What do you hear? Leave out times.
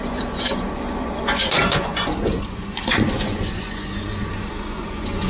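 A loader's engine running steadily while it holds an engine block on a lifting chain, with chain and metal clinking and a few sharp knocks as the load is handled.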